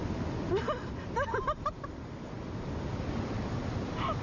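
Steady rushing wind buffeting the microphone outdoors, heaviest in the low end. A few short, high-pitched calls rise and fall about one to two seconds in.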